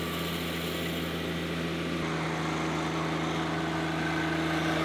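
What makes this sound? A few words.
tractor engine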